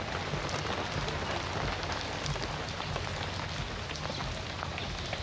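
Steady rain falling, with many small, sharp drop impacts scattered through it.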